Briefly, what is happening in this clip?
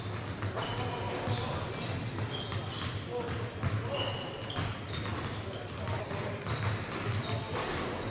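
Several basketballs dribbled and bouncing on a hardwood gym floor in a large, echoing gymnasium, with indistinct voices behind.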